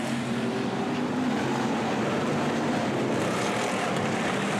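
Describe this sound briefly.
A field of dirt-track hobby stock race cars running at racing speed: a loud, continuous engine sound whose pitch rises and falls as the cars pass and lift off and accelerate through the turns.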